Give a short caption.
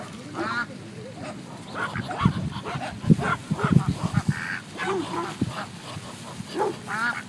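American Pekin ducks quacking in many short calls, close by, as they eat corn from a hand.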